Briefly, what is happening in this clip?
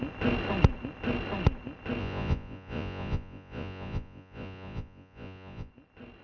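Live-recording audience noise dying away after laughter.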